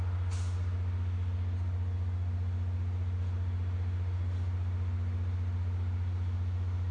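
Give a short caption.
VIA Rail F40PH-3 diesel locomotive standing and running with a loud, steady low drone.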